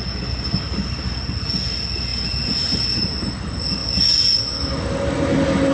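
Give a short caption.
New Jersey Transit double-deck commuter coaches rolling past with a steady rumble of wheels on rail, as the train departs.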